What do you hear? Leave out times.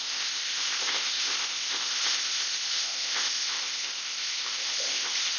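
Diced tomatoes, mushrooms and onion sizzling in hot olive oil in a frying pan, a steady hiss, with a slotted spatula stirring and scraping through them.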